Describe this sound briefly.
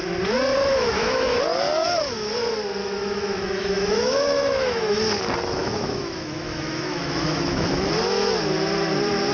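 Brushless motors and propellers of a small FPV racing quadcopter heard through its onboard camera: a whine that rises and falls with each burst of throttle.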